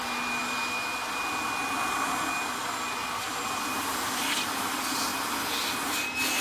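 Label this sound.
vacuum cleaner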